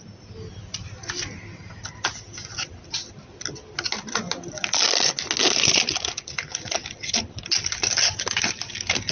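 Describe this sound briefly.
Thin plastic wrapping crinkling and tearing in several bursts.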